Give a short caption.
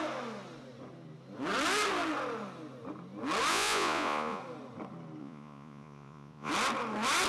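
Ferrari F12berlinetta's V12 revved over and over while parked.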